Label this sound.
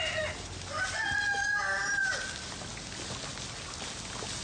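rooster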